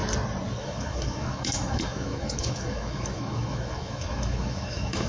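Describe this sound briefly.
A quiet room with a faint steady hum and a few scattered sharp clicks.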